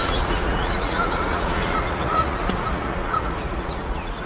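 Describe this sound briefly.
Geese honking in short repeated calls, over a steady low outdoor hum.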